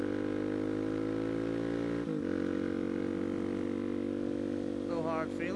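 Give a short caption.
Suzuki DR-Z400SM single-cylinder four-stroke motorcycle engine under way.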